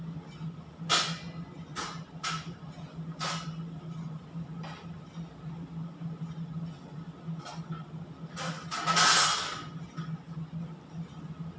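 Large stainless-steel pot of sauce at a rolling boil, with scattered clinks and knocks of spoon and seasoning containers over a steady low machinery hum. About nine seconds in there is a louder clatter lasting about a second.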